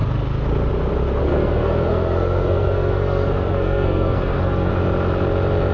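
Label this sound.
drone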